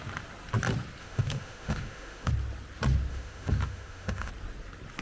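Hiking-boot footsteps, about two a second, each a dull thump with a scuff, over a faint steady hiss.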